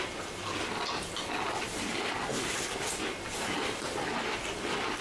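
Crunching and chewing of Fujiya Home Pie flaky pastry biscuits: a string of short, irregular crisp crackles, several a second.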